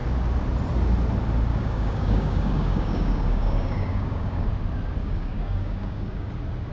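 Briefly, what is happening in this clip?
Outdoor street ambience.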